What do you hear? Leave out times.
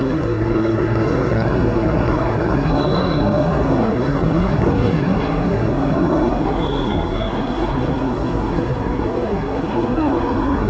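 Road traffic with a steady low engine hum.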